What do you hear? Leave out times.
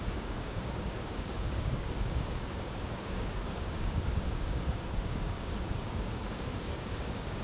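Steady rushing outdoor noise, heaviest in the low end.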